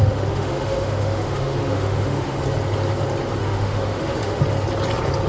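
Chicken karahi sizzling and bubbling in a stainless-steel pot as it is stirred with a wooden spatula, with a few light knocks, over a steady low hum.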